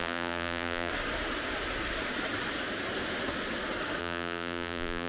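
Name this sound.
stream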